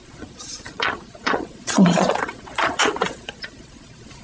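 A paper sign and its tape being pulled off a wooden apartment door by gloved hands: a few short rustles, scrapes and light knocks, the loudest about two seconds in.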